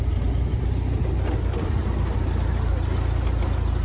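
Open-top antique car's engine running as the car drives along, heard from the seat, with a steady low rumble.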